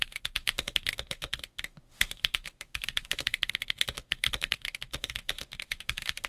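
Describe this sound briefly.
Fast, continuous typing on a Monsgeek M1 mechanical keyboard with Gazzew U4T tactile switches in an FR4 plate and Akko ASA-profile keycaps. The case has had a force break mod, with the tape removed and the foam left in. The keystrokes run densely, with a couple of brief pauses.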